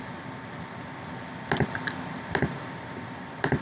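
Computer mouse clicking: four short paired clicks, each a quick press and release, in the second half, over quiet room tone with a faint steady hum.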